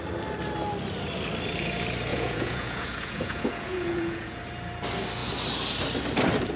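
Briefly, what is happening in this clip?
Street traffic noise with an articulated MAZ-105 city bus pulling in and idling with a low engine hum.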